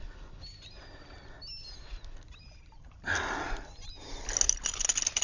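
Hooked speckled trout splashing and thrashing at the water's surface beside the boat as they are reeled in, louder from about four and a half seconds in. A few short, high chirps are heard in the first two seconds.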